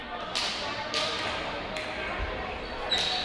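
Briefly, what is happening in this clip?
Indoor hockey play in a sports hall.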